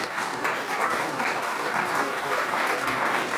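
Audience applauding: many people clapping together in a steady crackle at the end of a talk.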